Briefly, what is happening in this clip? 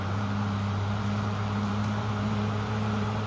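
Caterpillar D6R XL crawler bulldozer's diesel engine running steadily under load while pushing soil.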